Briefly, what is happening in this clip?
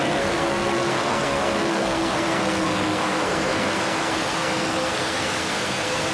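Modified pulling tractor with several supercharged engines at full throttle, dragging a weight-transfer sled.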